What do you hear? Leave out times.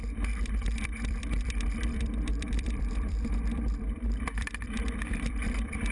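Mountain bike riding a dirt singletrack, heard through a handlebar-mounted GoPro: a loud, steady low rumble of wind and vibration on the microphone, with constant small knocks and rattles from the trail.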